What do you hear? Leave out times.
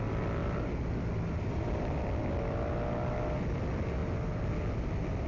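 Ducati Multistrada V4 Pikes Peak's 1158 cc V4 engine running at speed, with heavy wind rush over the microphone.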